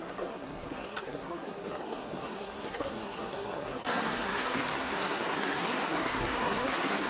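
Fast-moving, storm-swollen creek water rushing, a steady noise that gets louder about three and a half seconds in.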